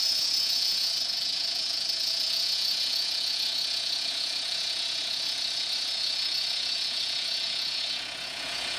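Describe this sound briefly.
BPI 112 rock drill rig drilling a production blast hole in quarry rock: a loud, steady drilling noise with a strong high hiss as dust is blown out of the hole.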